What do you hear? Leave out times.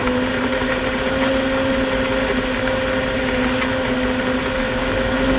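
High-speed countertop blender crushing ice and fruit.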